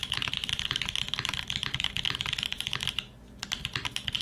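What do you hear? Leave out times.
Continuous typing on a Cannonkeys Brutal60 mechanical keyboard with lubed TKC Kiwi tactile switches, an FR4 plate, polyfill dampening and GMK keycaps.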